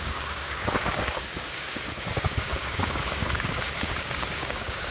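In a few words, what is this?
boat wind noise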